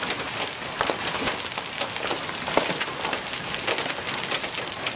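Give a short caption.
Hail and rain pelting a truck: a steady, dense hiss of rain with many sharp clicks and taps of hailstones striking the vehicle's body and the tarp over its windshield.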